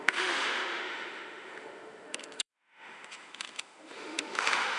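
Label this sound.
baseball bat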